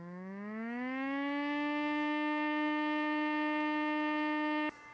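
Small 3D-printed air raid siren driven by a Noctua NF-A12x25 120 mm PC fan, wailing like a really tiny siren. Its pitch sags and climbs back up, holds steady for a few seconds, then cuts off suddenly near the end.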